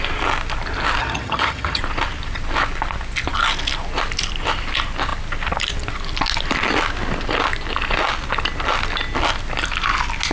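Crisp panipuri shells crunching and being chewed, one whole puri after another, with many sharp crunches in quick, irregular succession.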